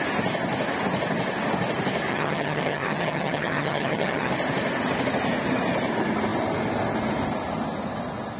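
Express train's passenger coaches passing close by at high speed, a steady rush of wheels on rails and moving air. It fades over the last two seconds as the end of the train pulls away.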